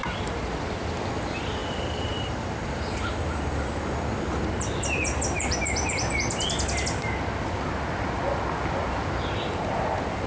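A songbird sings a rapid run of high, chattering notes for about two and a half seconds midway, over a steady faint background hiss. A single sharp click just after the start is the loudest sound.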